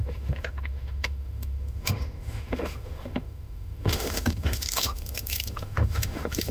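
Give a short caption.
Wiring harness and plastic connectors being handled under a truck's dashboard: irregular clicks, small rattles and rustling over a low steady hum.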